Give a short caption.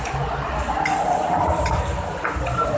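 Close-up eating sounds: instant fried noodles being slurped and chewed, with scattered sharp clicks and clinks from the plate and utensils.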